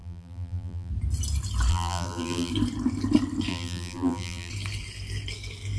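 Homemade banana wine poured from a plastic container through a plastic funnel into a bottle, splashing and filling. The pour begins about a second in and runs on steadily.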